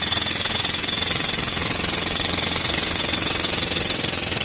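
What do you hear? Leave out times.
Pneumatic jackhammer hammering continuously into a concrete sidewalk slab, breaking it up. It runs as one loud rapid chatter at a steady level with no pause.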